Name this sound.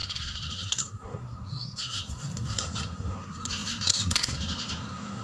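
bird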